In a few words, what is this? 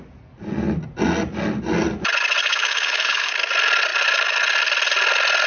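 handsaw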